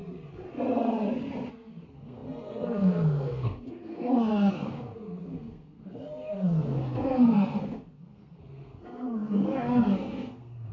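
A large animal calling in a repeated series of deep, roaring calls, each falling in pitch, about one every second and a half.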